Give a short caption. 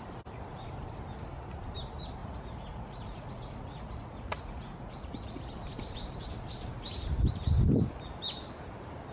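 Small birds chirping again and again in the background.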